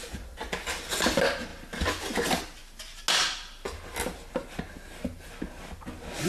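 A cardboard box and its paper contents being handled as a hand reaches in and pulls an item out: irregular rustling and scraping, with a sharp click a little over two and a half seconds in, the loudest sound.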